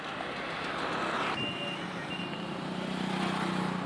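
Road traffic noise heard from a moving vehicle, with engine noise that swells twice. There are two short high beeps near the middle, and a low engine hum grows toward the end as an auto-rickshaw draws alongside.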